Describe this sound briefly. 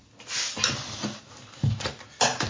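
An irregular series of sharp knocks and taps on vinyl plank flooring as the planks are pressed and tapped down so their click-lock joints seat.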